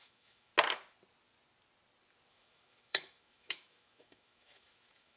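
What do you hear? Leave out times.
Hammer tapping a ball bearing that went in crooked down into its bore in the heated aluminum crankcase of an '06 Kawasaki KX250F, sharp metallic knocks.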